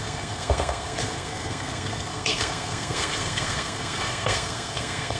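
Wooden spatula stirring shrimp in a stainless steel wok, knocking and scraping against the metal with a handful of sharp, irregularly spaced clacks, the loudest about two and a half seconds in. A faint steady hiss from the pan runs underneath.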